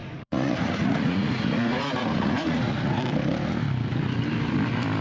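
Enduro dirt bike engines revving. After a short dropout about half a second in, a nearby bike is much louder, its pitch rising and falling as the rider works the throttle.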